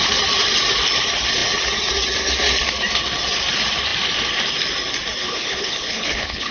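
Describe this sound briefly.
Motorless drift trike coasting downhill, its hard rear wheels hissing and rattling over wet asphalt, with wind gusting on the microphone.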